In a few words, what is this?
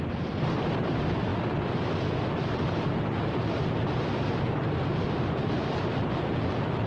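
river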